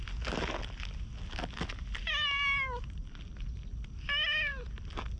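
Orange tabby cat meowing three times, each meow under a second long and dropping in pitch at the end. A short burst of rustling noise comes about half a second in.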